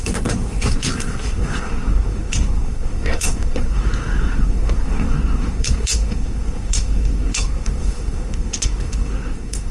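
Irregular small plastic clicks and snaps from a calculator's keyboard: keys being pressed and key switches being worked loose from the keyboard circuit board.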